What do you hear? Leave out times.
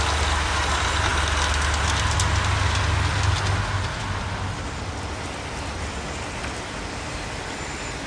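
G-scale model diesel locomotive and freight cars running along garden track.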